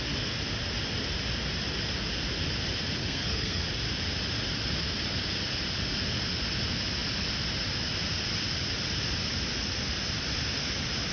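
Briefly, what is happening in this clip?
Sooke River rapids and small falls rushing through a rocky canyon: a steady, unbroken roar of whitewater.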